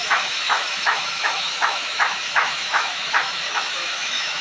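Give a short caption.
Oxy-fuel cutting torch on a pipe cutting machine, hissing steadily as its jet cuts through a steel pipe wall.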